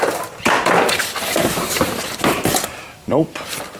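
Several sharp knocks and light clatters, irregularly spaced, with a short vocal sound from a man a little past three seconds in.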